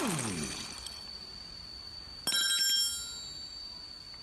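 A loud sound gliding down in pitch right at the start, then about two and a half seconds in a quick cluster of ringing metallic clinks: steel spanner and socket wrench knocking on the concrete mixer's pinion gear and its housing.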